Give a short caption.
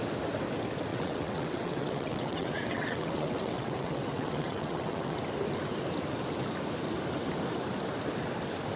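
Shallow, rocky river rushing over stones in a steady, even rush of water.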